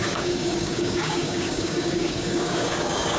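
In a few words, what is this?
kitchen machinery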